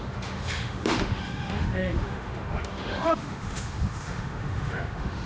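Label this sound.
baseball mitt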